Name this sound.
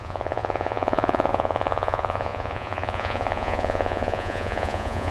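helicopter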